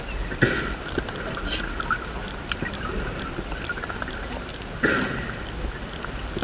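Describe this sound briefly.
Open-circuit scuba breathing heard underwater.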